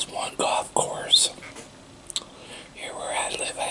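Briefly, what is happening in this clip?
Close-miked chewing of a ham and egg sandwich: wet mouth noises with sharp clicks and crackly bits.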